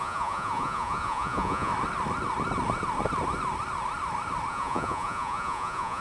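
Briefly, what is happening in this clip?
A gantry crane's travel warning siren sounds while the crane is travelling.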